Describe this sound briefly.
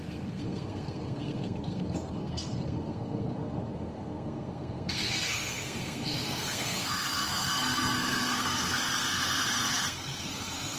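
Electric angle grinder grinding and cutting metal, throwing sparks. It comes in several loud bouts with quieter stretches between them.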